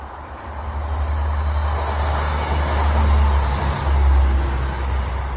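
A road vehicle passing by: a deep rumble with engine and tyre noise that swells to a peak about three and a half seconds in, then fades.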